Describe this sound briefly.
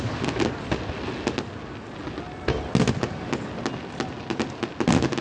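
Fireworks display: aerial shells bursting in an irregular series of sharp bangs and crackles.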